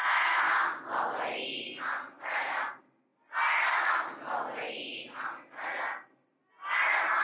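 A large crowd of schoolchildren chanting a prayer in unison: three similar phrases, each about two and a half seconds long, with brief silences between them.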